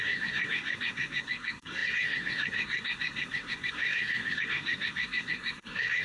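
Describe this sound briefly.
Llama calling.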